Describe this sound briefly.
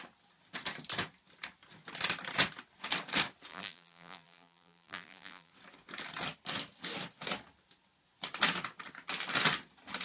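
Dalmatian tearing and chewing a plastic dog-food bag: crinkling, crackling rustles in irregular bursts, with a few quieter gaps between.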